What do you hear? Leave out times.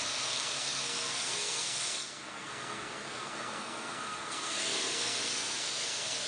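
Walk-behind drum floor sander with dust bag, its motor running steadily while the sanding drum hisses across a hardwood floor being sanded before its finish coat.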